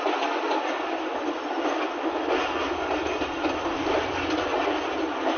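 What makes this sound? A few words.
train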